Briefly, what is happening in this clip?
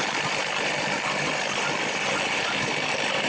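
Electric drill mounted upright, running steadily as it bores a hole through a flat steel bar.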